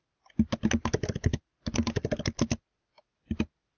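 Typing on a computer keyboard: two quick runs of keystrokes with a short break between them, then a few single key presses near the end.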